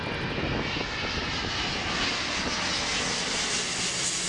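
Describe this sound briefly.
Boeing 777-200 airliner's jet engines on final approach, getting louder as it comes in and passes overhead.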